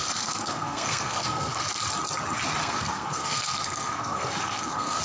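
A hand squishing and kneading a wet mix of grated bottle gourd and gram flour in a plastic bowl: irregular soft squelching and rustling.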